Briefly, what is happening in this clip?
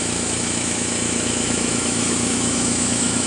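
Steady machine hum with fan noise from the running Karl Suss MJB3 mask aligner and its UV lamp power supply, with the mercury lamp lit.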